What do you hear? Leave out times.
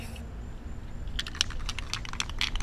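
Aerosol spray-paint can being shaken.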